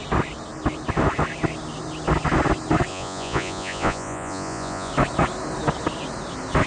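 A car driving on a highway, heard from inside the cabin as steady road noise, broken by frequent short, loud bursts of noise at irregular intervals.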